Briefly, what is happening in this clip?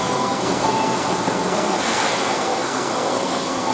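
Stationary electric commuter train humming, several steady tones from its onboard equipment that shift slightly in pitch now and then, over the steady hiss of heavy rain.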